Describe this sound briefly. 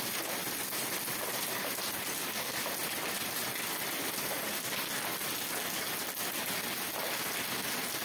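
Steady rain falling, a dense, even patter of drops with no thunder.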